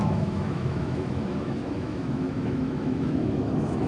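Steady low roar of commercial kitchen cooking equipment, such as gas wok burners and fans, running without a break. There is a brief rustle near the start and another about three and a half seconds in.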